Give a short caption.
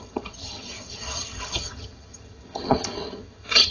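Hands softly rubbing and patting oil into the skin of the face and neck, a faint rustling.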